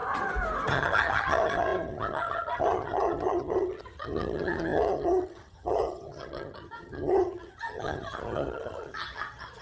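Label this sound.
laughter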